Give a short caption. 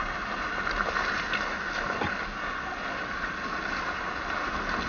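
Steady riding noise from a Sur-Ron Light Bee X electric dirt bike on a rough desert trail: wind on the microphone and the rush of the tyres and the bike over the ground, with no engine note.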